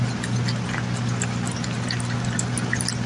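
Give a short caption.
A domestic cat licking and chewing wet chicken paté off a glass plate: quick, faint wet clicks of tongue and teeth.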